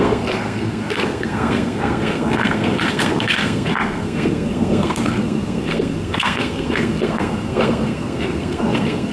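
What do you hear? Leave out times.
Close-miked chewing and crunching of food, with crisp salad greens and chicken eaten off a metal fork, plus now and then a sharp click of the fork against the tray.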